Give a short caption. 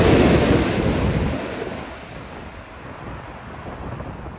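Four-engine Emirates Airbus A380 passing low overhead on final approach: a loud jet rush with a whining tone that falls in pitch as the aircraft goes over.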